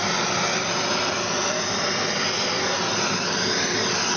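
Blowtorch flame burning steadily with a loud, even rushing noise as it dries a freshly attached clay teapot handle. The flame cuts off abruptly near the end.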